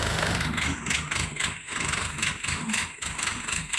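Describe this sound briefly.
Engine of a tracked farm carrier loaded with rice bags running steadily.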